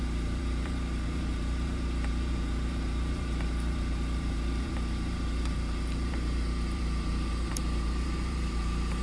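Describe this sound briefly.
A steady, unchanging engine hum at idle: a constant low drone with a few steady tones above it.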